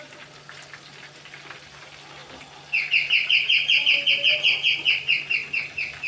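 Chicken pieces deep-frying in oil with a soft crackling sizzle. About two and a half seconds in, a bird starts a rapid series of high, sharp call notes, about six a second, which are loud at first and then slow and fade.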